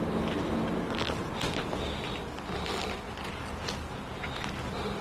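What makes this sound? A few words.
clicks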